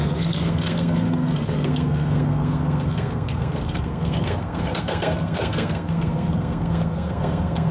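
Light clicks and knocks of a baking pan being handled and settled into a plastic air fryer basket, with a few louder knocks about five seconds in, over a steady low hum.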